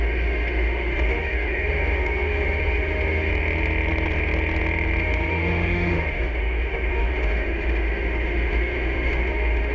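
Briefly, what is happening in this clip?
Honda CRF250 dirt bike's single-cylinder engine running while ridden at low speed, its pitch rising and falling a few times with the throttle, over a steady low rumble.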